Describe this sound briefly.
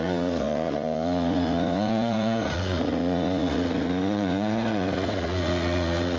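Dirt bike engine under the rider, revving up and backing off again and again as it is ridden.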